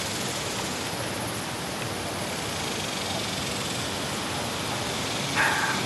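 Steady low hiss of outdoor background noise with no clear event in it, and one brief short sound near the end.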